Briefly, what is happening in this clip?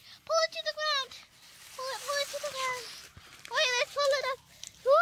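A child's high-pitched, squeaky wordless vocal noises: several short wavering squeals.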